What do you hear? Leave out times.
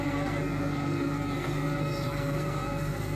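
JCB 3DX backhoe loader's diesel engine running steadily under working load as the backhoe arm digs and swings its bucket.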